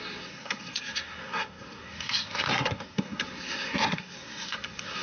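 A few sharp clicks and knocks from handling a portable work light and plugging it into a small 150-watt car power inverter, the loudest about two and a half seconds in, over a faint steady low hum.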